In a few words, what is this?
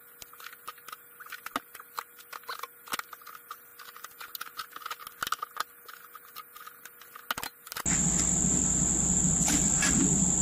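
sheet metal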